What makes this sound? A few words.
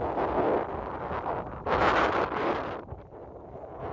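wind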